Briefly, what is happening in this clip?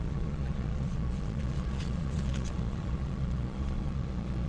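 Steady road and engine rumble of a car being driven, heard from inside.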